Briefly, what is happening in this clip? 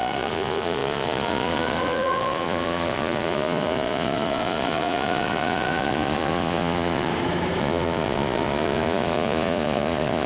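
JR 383 series limited express electric train pulling away from the platform and accelerating past.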